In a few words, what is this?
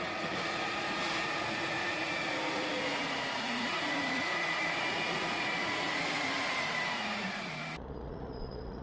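bus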